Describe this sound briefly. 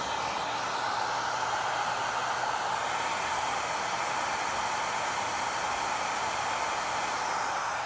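Handheld hot-air blower running steadily, its air stream directed at a PVC inflatable to heat and release a spot where the vinyl has stuck to itself.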